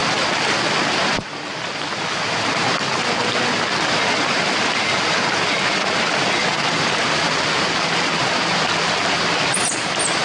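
Steady hiss of rain in the forest. There is a sharp click about a second in, after which the hiss drops and slowly returns, and there are two short, high, falling chirps near the end.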